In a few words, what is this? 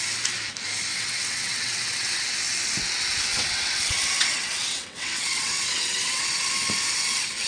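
toy motor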